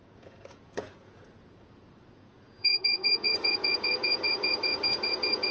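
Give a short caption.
A battery cell voltage tester beeping an alarm.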